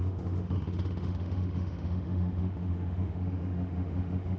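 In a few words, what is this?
car engine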